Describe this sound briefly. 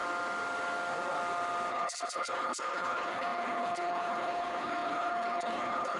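Machinery running steadily: a constant drone with several steady whining tones held at one pitch.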